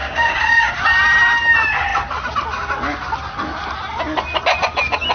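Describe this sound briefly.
Backyard chickens calling.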